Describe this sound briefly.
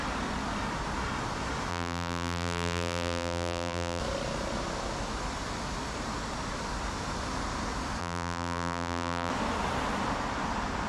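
Steady city road traffic, cars passing close by with a constant low rumble.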